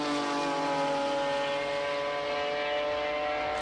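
Performance car engines at speed on a race circuit: one high engine note dominates, falling slowly and evenly in pitch, and cuts off abruptly near the end.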